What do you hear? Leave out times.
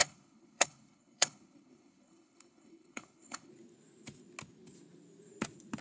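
Hammer blows on a copper earthing rod, driving it into the ground.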